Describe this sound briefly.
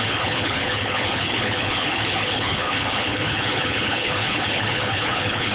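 Rows of thread-winding machines running together, their fast-spinning bobbins and drives making a loud, steady mechanical noise.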